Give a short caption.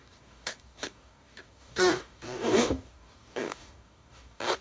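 A woman's giggling squeals in two longer bouts, with short snuffly clicks between them, as a small fluffy white dog licks and nuzzles her face.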